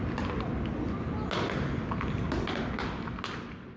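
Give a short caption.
Baseballs popping into leather gloves during a game of catch.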